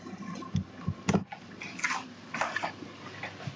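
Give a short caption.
Rice being rinsed by hand in a pot of water.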